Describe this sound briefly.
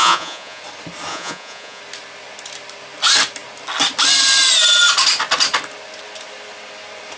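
Cordless drill/driver running in about four short bursts, driving screws into a plywood box, its motor whine sagging in pitch under load. Between the bursts come short knocks and clicks of clamps and boards being handled.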